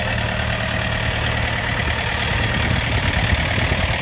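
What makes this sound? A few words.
tractor engine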